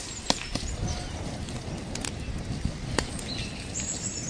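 Embers of an open wood fire being poked and raked with a wooden stick: a few scattered sharp cracks and knocks over a low hiss. Faint bird chirps come in near the end.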